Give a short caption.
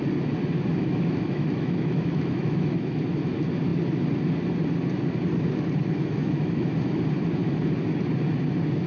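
Boeing 747 cabin noise on final approach with the flaps extended: engine and airflow noise heard from a window seat over the wing, a steady low rumble that stays even throughout.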